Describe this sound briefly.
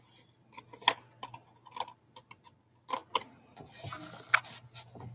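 Paper tags and cardstock handled on a journal page: soft rustling and sliding with scattered light clicks and taps.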